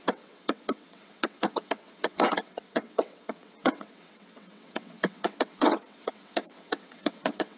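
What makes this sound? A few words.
computer keyboard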